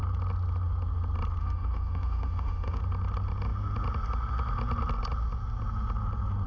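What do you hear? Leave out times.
Go-kart engines running at racing speed in a close pack, heard from onboard a kart, loud and steady, with the engine pitch rising and falling now and then through the corners.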